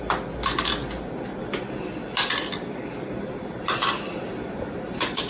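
Small egg-dye tablets dropped one at a time into empty clear plastic cups: a few light, separate clicks, with a quick run of them near the end.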